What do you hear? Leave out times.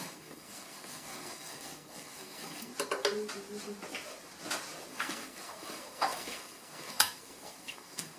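Scattered light taps, clicks and scrapes of handwork on a leaded stained-glass panel at a wooden workbench.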